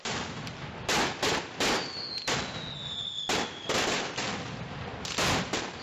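Firecrackers going off: about eight sharp bangs at uneven spacing, with a high whistle that falls slowly in pitch for about two seconds from one and a half seconds in.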